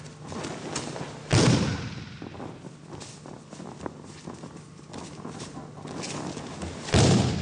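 Two judo throws done at full speed, each ending in a loud slam as the thrown partner lands on the tatami mats. The first comes about one and a half seconds in and the second near the end, and each echoes briefly in the hall. Faint scuffs of feet and gi cloth on the mat fall between them.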